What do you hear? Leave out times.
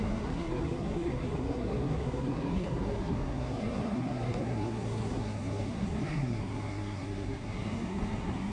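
Yamaha MT-09's inline three-cylinder engine pulling on the road, its revs rising and falling through several gear changes. The engine is held below about 6000 rpm while the nearly new bike is run in. A steady rush of wind on the microphone runs under it.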